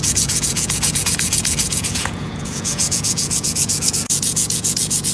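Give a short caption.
Fine P800 sandpaper rubbed by hand over a wooden crankbait body in quick back-and-forth strokes, with two short breaks.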